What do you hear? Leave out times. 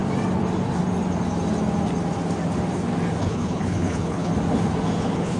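Running noise of a moving public-transport vehicle heard from inside.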